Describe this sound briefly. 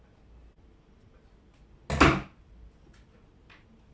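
Handling noises: a few scattered knocks and clicks.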